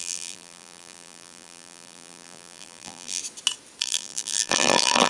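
A die-cast Eaglemoss USS Relativity starship model clattering onto a wooden tabletop for about a second near the end, with a brief metallic ring: it has been fumbled and dropped. A few light knocks and clicks come just before it.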